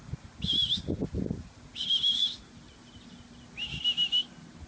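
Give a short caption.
Dogs whining.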